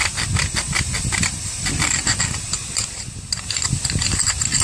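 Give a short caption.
A screwdriver scraping and clicking around the inside of a Tecumseh carburetor's metal float bowl, working crud loose so the bowl will seal tightly on its gasket.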